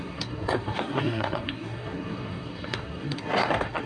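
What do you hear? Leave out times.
Metal clinks and scrapes of a hand wrench working bolts under a Nissan GA16 engine.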